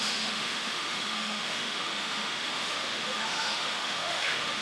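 Steady mechanical hum of street-side ambience with a constant high whine, faint voices under it, and a single click near the end.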